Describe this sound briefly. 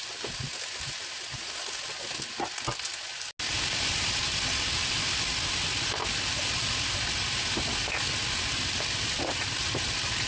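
Oil sizzling in a frying pan as whole spices and vegetables fry, with scattered sharp clicks. The sizzle breaks off and resumes at several cuts, louder in some stretches and quieter in others.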